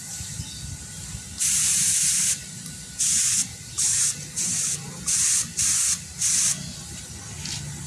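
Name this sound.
spray gun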